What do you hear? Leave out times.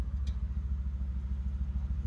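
Sports car engines on a city street: cars accelerating and passing.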